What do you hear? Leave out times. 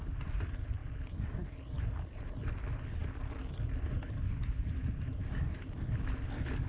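Wind buffeting the microphone over the rumble of mountain bike tyres rolling on a dirt track, with frequent clicks and rattles as the bike goes over bumps.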